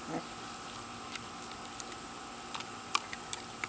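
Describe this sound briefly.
Basset hounds nosing and chewing at a small toy in the grass.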